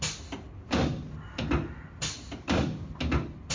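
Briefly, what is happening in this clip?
Rapid run of sharp clacks from a chiropractic table as the chiropractor presses rhythmically on the patient's upper chest.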